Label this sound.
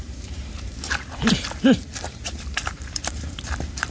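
puppy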